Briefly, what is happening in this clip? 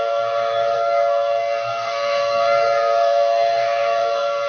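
ACA Allertor 125 rotating electro-mechanical siren with a dual-tone 10/12-port rotor, sounding a steady full-alert tone: a loud chord of several held pitches.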